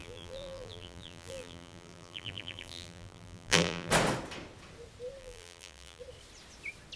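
Outdoor bird ambience: small birds chirping, with one short rapid trill and a low cooing call that comes back several times. Two loud sharp knocks sound about halfway through.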